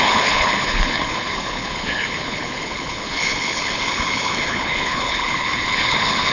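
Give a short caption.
Steady wash of shallow surf around a surf boat and the legs of the crew holding it, with wind noise.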